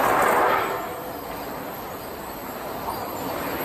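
Steady mechanical din of sawmill machinery around the board grading line. It is louder for about the first second, then eases to a lower, even level.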